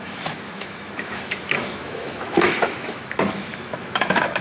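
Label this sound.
tools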